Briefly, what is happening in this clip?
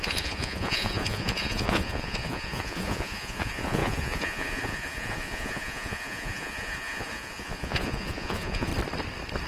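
Wind buffeting the microphone of a camera riding in a pack of road racing bicycles, over a steady road-noise hiss, with scattered sharp clicks.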